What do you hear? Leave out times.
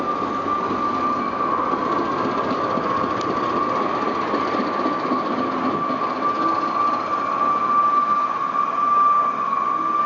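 A pair of Class 73 electro-diesel locomotives pulling away on their diesel engines, running with a steady high-pitched whine over the engine noise and growing louder.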